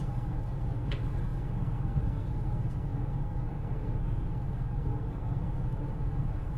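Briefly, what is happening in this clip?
Turbocharged Niigata DMF13HZA diesel engine of a KiHa 110 railcar idling steadily while the train stands at the station, heard from inside the car, with a few faint clicks.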